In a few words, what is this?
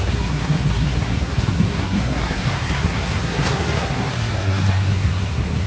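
ocean waves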